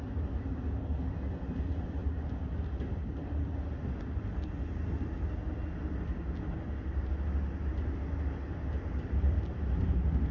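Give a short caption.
Passenger train running at speed, heard inside the carriage: a steady low rumble with scattered light clicks and rattles.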